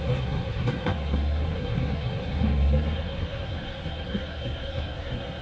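Steady engine drone heard inside a military cargo aircraft's hold, with a constant high whine over a low rumble. A couple of sharp clicks come about half a second in.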